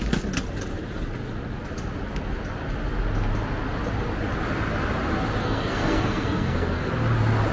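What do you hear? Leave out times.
Street traffic with a car passing.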